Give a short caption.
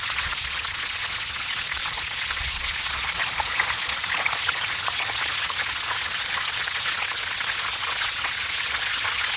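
Whole chicken deep-frying in oil in a metal wok: steady sizzling with dense crackles.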